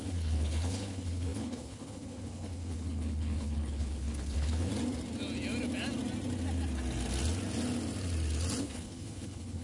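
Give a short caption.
Sand rail engine running under way, with tyres and wind.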